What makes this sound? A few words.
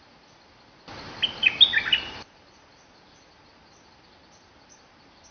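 bulbul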